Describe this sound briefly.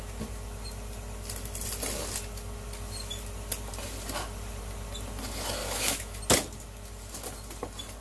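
A cardboard shipping box being unpacked by hand: plastic wrap and packing rustling, cardboard flaps handled, with scattered clicks and knocks.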